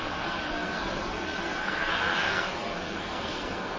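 Jet engine noise of an Airbus A321neo's Pratt & Whitney geared turbofans on its landing rollout: a steady broad rumble with a whine that swells about one and a half seconds in.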